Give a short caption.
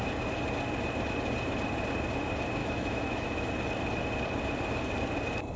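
English Electric Class 40 diesel locomotive's 16-cylinder engine running while the locomotive stands, its turbochargers giving the steady high whistle that earned the class the name "Whistlers", over a low engine rumble.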